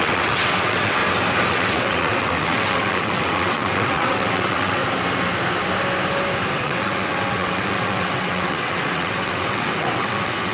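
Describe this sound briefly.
Cat 324E hydraulic excavator's diesel engine and hydraulics working under load as its sorting grab tears into demolition rubble, with cracking and crunching of debris.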